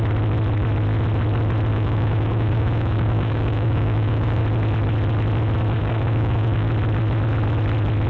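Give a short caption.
A vehicle engine running loud and close to the microphone at a steady, unchanging pitch.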